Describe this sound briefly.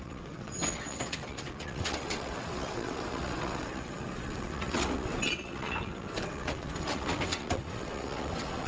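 Garbage truck working a recycling pickup.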